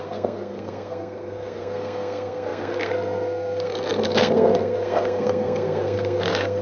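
Electric potter's wheel running with a steady whine and low hum, with light scraping and a few soft knocks as the potter's hands and cutting wire work around the base of the bowl on the wheel head.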